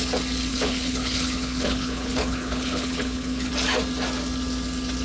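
Chunks of speckled sea trout being stirred gently with a spoon in a stainless saucepan of hot melted butter, which sizzles steadily, with a few light clicks and scrapes of the spoon against the pan.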